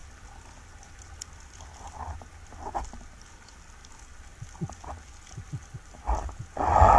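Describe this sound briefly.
Underwater sound picked up by a camera housing on a speargun.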